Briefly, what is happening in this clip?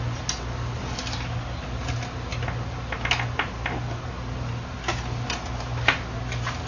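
Irregular light clicks and taps of small plastic and metal camcorder parts being handled and fitted by hand.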